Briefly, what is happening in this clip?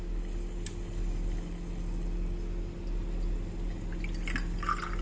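Apple vinegar poured from a bottle into a small glass tea cup.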